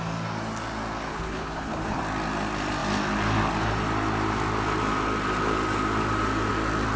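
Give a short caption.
Harbor Freight Atlas 80V battery-powered lawn mower running while it cuts grass: a steady motor hum with a thin high whine.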